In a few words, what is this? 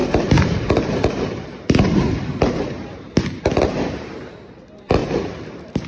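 fireworks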